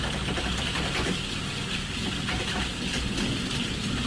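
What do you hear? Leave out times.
Thunderstorm rain falling steadily, with drops tapping irregularly and sharply on a hard surface close by.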